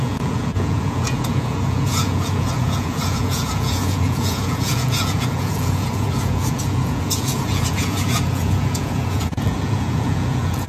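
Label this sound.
hum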